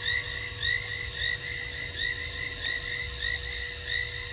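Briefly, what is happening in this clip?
Frog chorus at night: many frogs calling in dense, rapid trills.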